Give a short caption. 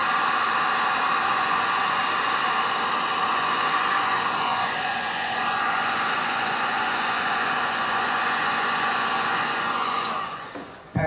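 Electric heat gun running steadily, blowing hot air onto wet resin to push a strip of white resin downwards.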